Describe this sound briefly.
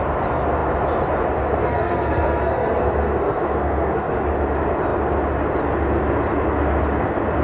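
Union Pacific diesel freight train rumbling steadily as it runs past, with a low engine throb underneath.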